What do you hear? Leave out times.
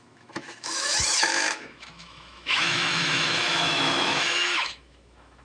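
Ryobi 18V cordless drill driving screws into plywood in short runs.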